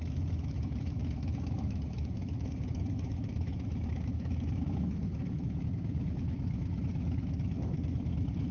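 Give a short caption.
Harley-Davidson V-twin motorcycle engines idling together: a steady, deep rumble.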